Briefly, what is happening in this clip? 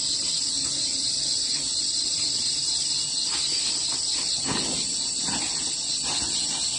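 Insects calling in a steady high-pitched chorus.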